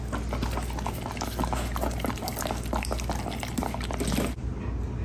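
Dogs licking yogurt off a metal spoon: a run of quick, wet licks and mouth smacks that stops suddenly with about a second left, followed near the end by one sharp click.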